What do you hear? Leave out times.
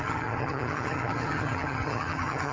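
Outdoor unit of a Panasonic split air conditioner running during a refrigerant check with the pressure gauges connected: the compressor's steady low hum together with the condenser fan.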